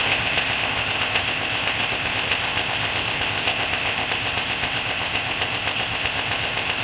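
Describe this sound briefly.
Farm tractor engines idling steadily.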